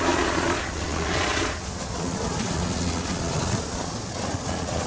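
Garden hose spray nozzle hissing, its jet of water splashing against the TV enclosure and the wall, a little louder for a moment about a second in.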